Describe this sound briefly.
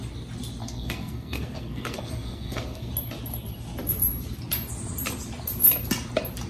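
Hanging metal chains and plastic cups of a puppy play frame being jostled by puppies: scattered light clinks, knocks and rattles.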